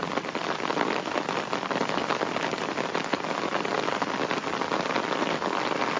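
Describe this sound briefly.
Steady rain falling, a dense, even patter of countless drops with no let-up.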